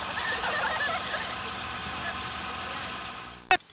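Low steady hiss and hum of a worn VHS tape playing through a stretch of picture distortion, with faint indistinct voices about half a second to a second in. The noise fades out and a single sharp click, the tape edit, comes near the end.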